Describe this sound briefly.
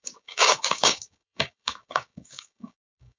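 Clear plastic blister pack of a new SSD being pried open and its paper backing torn.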